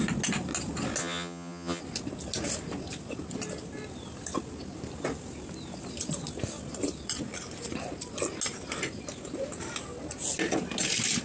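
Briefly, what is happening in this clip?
Metal spoon clicking and scraping against a small ceramic bowl in scattered light strokes, with faint chewing.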